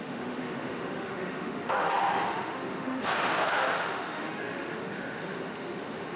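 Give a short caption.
Aerosol spray-paint can hissing in bursts as letters are sprayed onto a wall.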